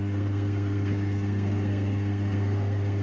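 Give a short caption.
Capstan lathe running with a steady motor hum.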